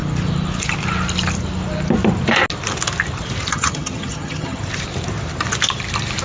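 Hands squeezing and kneading wet grated coconut in a steel bowl to press out coconut milk: a soft squelching with scattered small clicks. Near the start come a few sharp clicks, the loudest about two and a half seconds in.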